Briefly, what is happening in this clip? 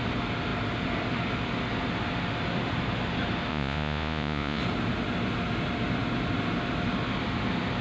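Steady low drone of a small passenger ferry's engine under way, heard from inside its cabin, with an even hiss of water rushing along the hull.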